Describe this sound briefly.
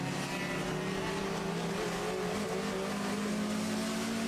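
Alfa Romeo 1750 GTV's twin-cam four-cylinder engine running hard under racing load, heard from inside the cabin.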